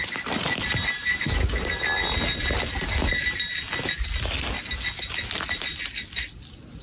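Hiker's footsteps on a forest trail: irregular thuds and scuffs with small knocks, stopping about six seconds in.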